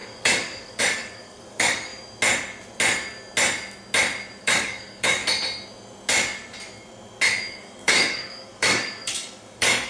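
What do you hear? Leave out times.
Blacksmith's hand hammer striking a red-hot steel bar on an anvil, forging the blade of a pruning knife.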